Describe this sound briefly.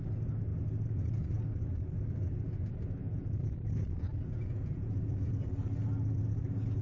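Steady engine and road rumble heard inside a moving vehicle on a highway.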